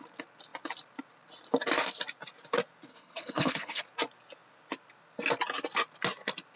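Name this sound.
card packs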